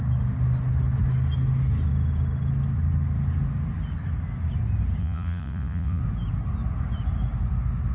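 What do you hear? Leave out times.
Outdoor field ambience: a steady low rumble with faint, scattered bird chirps over it.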